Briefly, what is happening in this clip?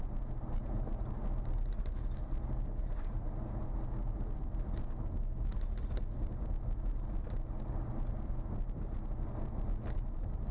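Motor vehicle driving at speed on a paved road: steady engine drone and road rumble, heavy in the low end, with many short clicks and knocks.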